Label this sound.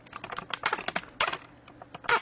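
computer keyboard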